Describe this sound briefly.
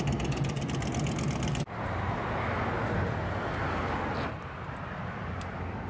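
A motorcycle engine running loud and steady nearby.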